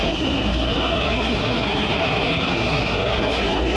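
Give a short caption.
Washington Metrorail train in an underground station, its motors whining in several rising tones as it pulls out.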